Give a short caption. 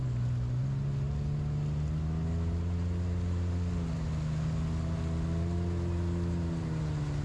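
Vehicle engine running while being driven.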